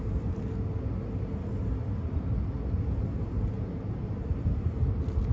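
Steady low rumble of rooftop HVAC machinery running, with a faint steady hum over it.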